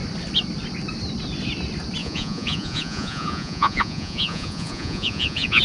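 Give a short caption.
Hens and half-grown chicks feeding on lettuce and papaya scraps.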